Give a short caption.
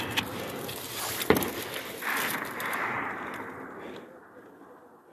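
Rustling and scraping handling noise close to a phone's microphone as the person filming moves among rocks.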